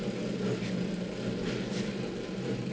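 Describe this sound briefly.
Small electric motor inside a steampunk metal fish sculpture running with a steady low hum as it slowly turns the fish on its stand.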